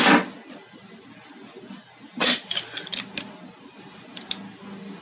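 Handling noise of a CCTV cable and small hand tools being worked on a wooden desk while the cable's outer jacket is cut with a cable knife: a short clatter at the start, a quick run of sharp clicks about two and a half seconds in, and a couple of faint ticks near the end.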